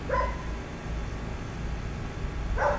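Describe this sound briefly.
A dog barking.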